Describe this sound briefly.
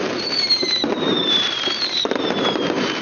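Fireworks display: a rapid string of bangs and crackling shell bursts.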